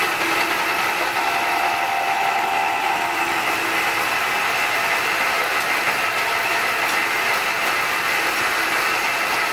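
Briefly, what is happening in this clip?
Bridgeport milling machine running a 5/8-inch four-flute high-speed steel end mill through a full-width slot in a steel angle plate in one slow pass: a steady cutting and motor sound.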